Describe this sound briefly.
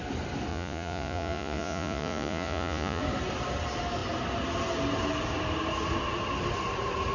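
Electric commuter train pulling into the platform and slowing: a steady rumble of wheels on rail, with several whining tones that slowly slide in pitch as it brakes.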